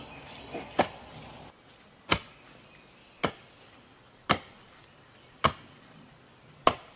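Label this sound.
mattock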